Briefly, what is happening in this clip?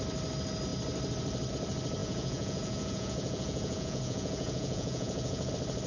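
Bell 206B3 JetRanger in cruise flight heard from inside the cabin with the doors removed: steady rotor and Allison 250 turboshaft turbine noise with a constant high whine, mixed with wind rushing through the open doorways.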